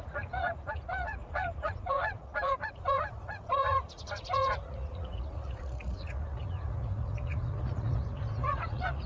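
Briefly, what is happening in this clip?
A flock of birds calling, many short repeated calls overlapping one another, with higher chirps now and then and a low rumble underneath.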